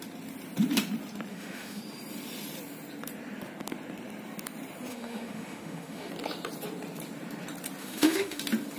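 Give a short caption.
Hands handling a ball of ice in water in a steel bowl: light wet squishes and scattered small clicks and knocks against the bowl.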